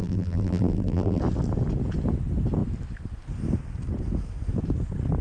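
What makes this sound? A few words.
wind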